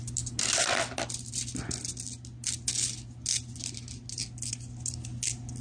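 Polished tumbled rocks clicking and clacking against one another as they are shuffled in a hand: a run of irregular sharp clicks, with a louder rubbing clatter about half a second in.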